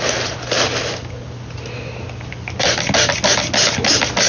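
Dry leaf litter rustling under a hand in a plastic tub, then, about three seconds in, a handheld spray bottle misting the leaves in quick repeated squirts, several a second.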